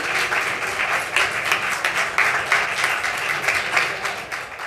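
Small audience applauding with many overlapping hand claps, fading out near the end.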